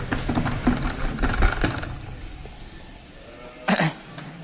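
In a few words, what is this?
feed pouring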